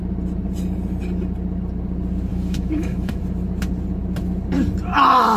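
Car engine idling, a steady hum inside the cabin, with a few faint clicks. A short loud burst of noise comes near the end.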